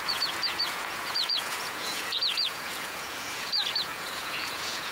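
A bird calling in short groups of two or three quick, high, falling notes, about five groups, the loudest near the end, over a faint steady outdoor hiss.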